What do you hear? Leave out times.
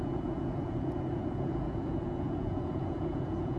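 Steady cabin noise of an airliner in flight, heard from a passenger seat: a constant low rumble of the jet engines and rushing air, with a faint steady high whine above it.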